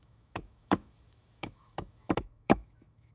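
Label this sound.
axe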